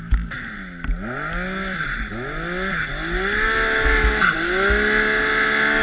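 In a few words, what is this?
snowmobile engine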